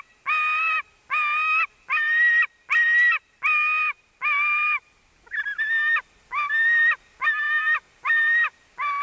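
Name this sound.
eagle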